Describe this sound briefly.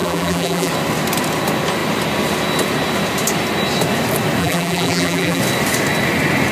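Interior of an airport apron bus on the move: steady engine and road noise with a few light clicks and rattles.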